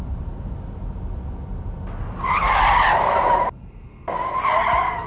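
Low car engine rumble, then car tyres screeching twice as police cars brake to a stop. The first screech comes about two seconds in and the second about half a second after it ends, each cutting off suddenly.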